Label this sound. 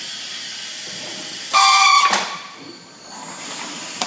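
pneumatic loader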